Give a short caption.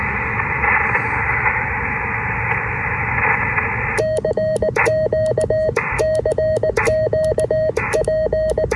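Shortwave receiver hiss from an SGC SG-2020 transceiver.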